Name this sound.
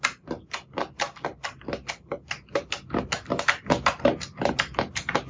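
slime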